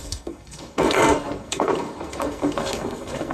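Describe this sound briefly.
Fennec foxes chattering and cooing over raw duck, squabbling over the food. Irregular clicks and knocks run throughout, with a few louder peaks.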